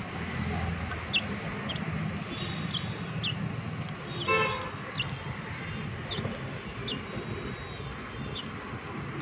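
Chickens pecking cooked rice from a steel bowl, with scattered short high ticks, over a steady hum of outdoor traffic noise. A short horn toot sounds about four and a half seconds in.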